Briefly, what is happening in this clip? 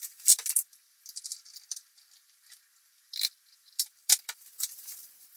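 Scattered light clinks and clatters of kitchen crockery and utensils being handled on a countertop, with short quiet gaps between them.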